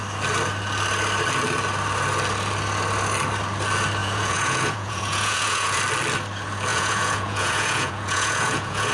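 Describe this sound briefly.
Wood lathe running with a steady hum while a hand-held flat scraper cuts the face of a spinning palm-wood piece, giving a rasping scrape.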